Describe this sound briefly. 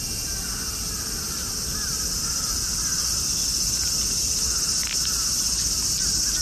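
A steady, high insect chorus, with short bird calls coming and going over it. Close to the microphone, a cat licks a squeeze tube of cat treat.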